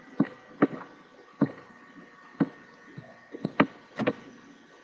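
Computer mouse and keyboard clicks: single sharp clicks about a second apart, then a quick run of keystrokes near the end.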